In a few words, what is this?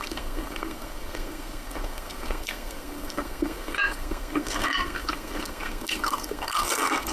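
chewing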